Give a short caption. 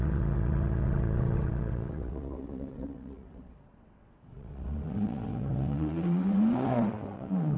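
BMW M2 Competition's 3.0-litre S55 twin-turbo straight-six through a Remus axle-back exhaust.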